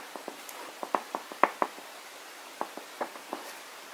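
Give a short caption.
Red oil pastel stick stroked and dabbed on paper: short, quiet strokes at uneven intervals.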